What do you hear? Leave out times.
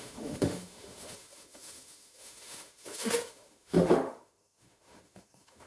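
Cardboard carton and plastic wrapping rustling and crinkling as the parts of a stainless steel chafing dish are lifted out by hand, in irregular bursts.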